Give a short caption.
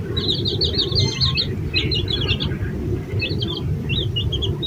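Baby chicks peeping: a steady stream of rapid, high-pitched peeps that overlap and pause only briefly now and then, over a faint low background hum.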